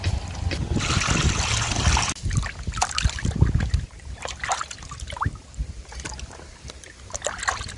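Water splashing and sloshing in a plastic basin as fish are handled and scrubbed by hand, with a longer splash about half a second in, then irregular small splashes and drips.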